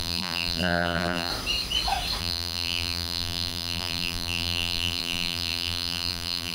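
Insects chirping steadily in a fast pulsing rhythm, faint and high-pitched. About half a second in, a man gives a short low hum of about half a second.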